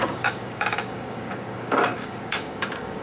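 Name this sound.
tool handling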